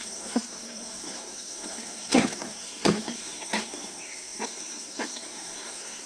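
Footsteps: a few irregular knocks, the loudest about two seconds in and the rest spaced roughly a second apart, over a steady high-pitched background hiss.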